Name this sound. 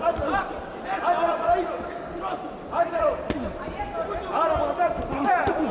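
boxing match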